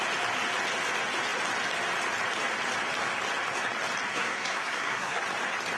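Audience applauding: many people clapping at once, a steady, dense patter of hand claps.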